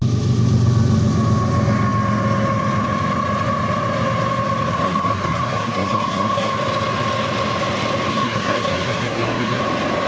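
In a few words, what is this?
freight train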